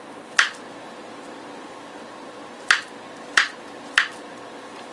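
Kitchen knife slicing through a banana and knocking on a wooden cutting board: five sharp knocks, two close together at the start, then a pause of about two seconds before three more about half a second apart.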